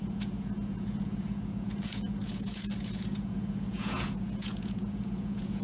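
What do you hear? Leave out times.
A metal spoon spreading lemon buttercream frosting over a cake layer.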